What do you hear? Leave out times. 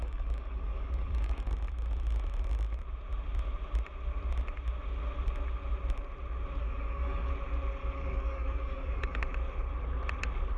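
Mountain bike riding over rough ground, with tyre noise and many scattered clicks and rattles from the bike, under a steady heavy wind rumble on the microphone.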